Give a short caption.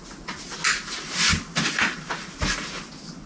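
Bluetti PV350 folding solar panel being handled and folded up: scattered faint rustles of its heavy nylon cover and clicks and knocks of the panels.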